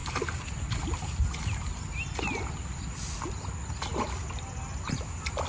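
Water trickling and splashing at the water's edge, with scattered small clicks and a brief high chirp. The sound turns dull near the end.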